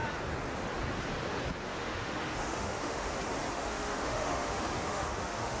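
Steady rush of ocean surf breaking on a beach, with wind buffeting the microphone and faint distant voices now and then.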